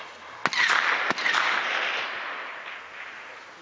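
Gunshots at an open-air range: a single sharp report, then about half a second later a quick burst of several shots in rapid succession. Their echo rolls away and dies out over about two seconds.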